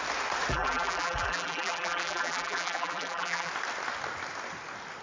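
Applause from a group, an even clatter of clapping that slowly fades out toward the end, with a low thump about half a second in.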